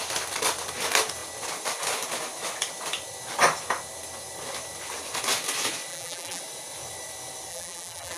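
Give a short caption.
Kitchen handling noise: many small clicks and rustles as things are handled on the counter.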